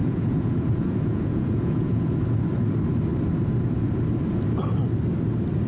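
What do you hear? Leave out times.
Steady low rumble of a Boeing 787 Dreamliner's passenger cabin, engine and airflow noise heard from a window seat, holding an even level throughout.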